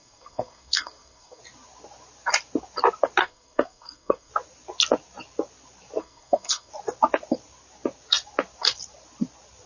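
Close-miked chewing of barbecue pork baby back ribs, with irregular mouth clicks and smacks several times a second.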